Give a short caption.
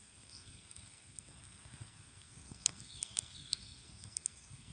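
Small wood fire of sticks in a fire pan crackling and popping irregularly, some pops sharp and loud. Faint high chirping calls now and then.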